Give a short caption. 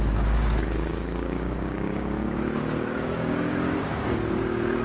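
Busy road traffic with a heavy vehicle accelerating.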